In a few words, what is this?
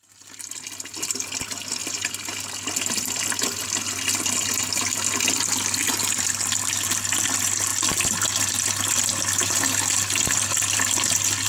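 fountain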